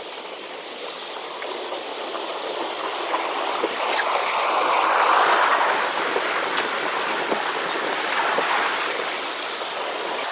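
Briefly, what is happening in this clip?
Rush of water through a river lock's sluice gate.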